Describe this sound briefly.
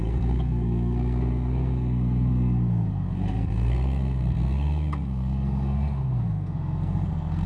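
Supercharged engine of a Jeep Cherokee XJ rock crawler under load, revving up and falling back again and again as the driver works the throttle over boulders.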